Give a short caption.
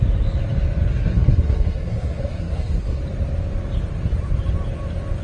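Wind rumbling on the microphone in open country.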